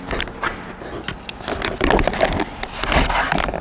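Irregular clicks and knocks of handling, with a loud clatter about two seconds in.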